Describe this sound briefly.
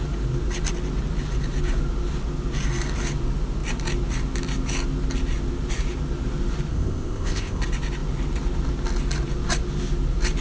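Steel dip-pen nib scratching across paper in short, irregular strokes as lines are inked, over a steady low background hum.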